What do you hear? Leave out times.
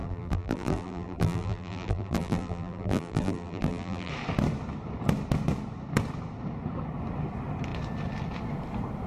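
Festive fireworks salute bursting: many sharp bangs in quick, irregular succession over a low rumble.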